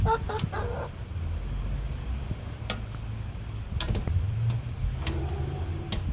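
Hens clucking: a short run of clucks just after the start and a lower, drawn-out call about five seconds in, with a few sharp taps as they peck.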